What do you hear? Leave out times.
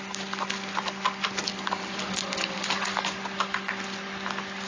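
Borax-activated pink slime being kneaded and stretched by hand, making a quick run of wet clicks and small pops.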